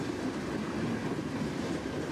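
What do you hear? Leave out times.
Freight cars rolling past on steel rails: a steady noise of wheels on track, with quick even clicks of the wheels over rail joints, plainest in the later part.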